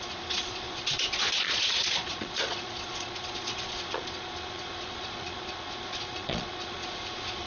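A kitten scrambling on a wooden bookshelf: a burst of scratching and crackling about a second in, a few light clicks, and a single thump near the end, over a faint steady hum.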